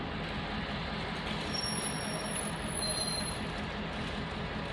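Diesel locomotive engines running: a steady rumble with a low, even hum beneath it.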